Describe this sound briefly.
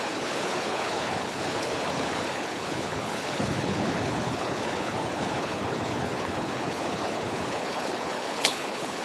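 Steady wash of wind and distant ocean surf.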